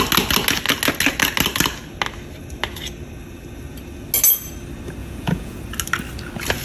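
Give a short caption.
A fork beating egg and mustard in a plastic bowl.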